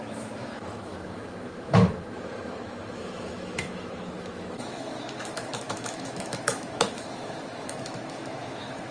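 Hands working oiled parotta dough on a countertop: one dull thump about two seconds in, then a scatter of light taps and clicks as the dough is pressed and spread flat by hand.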